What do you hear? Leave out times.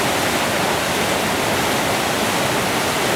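Tidal rapids at flood tide: a steady, unbroken rush of churning white water.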